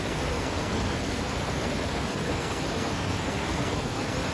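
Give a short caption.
Waterfall, white water pouring and crashing over rocks in a steady rush of noise.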